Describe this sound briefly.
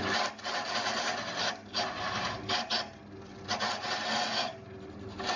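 A gouge cutting a large log spinning on a wood lathe: a continuous rasping, shaving sound as the wood peels away. It swells and dips in repeated passes, with many short breaks where the tool lifts off.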